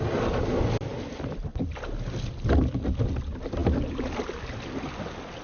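Wind buffeting the microphone over water sloshing and splashing around a kayak being paddled through choppy water. The noise eases off near the end.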